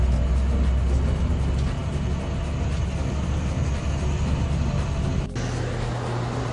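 Semi truck's diesel engine running with a steady low rumble, heard from inside the cab as the truck rolls slowly. About five and a half seconds in it cuts off abruptly, and a steady low mechanical hum takes over.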